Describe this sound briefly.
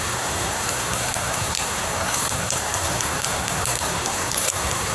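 Wood campfire burning and crackling, with a dozen or so sharp pops from the logs scattered irregularly over a steady low rushing background.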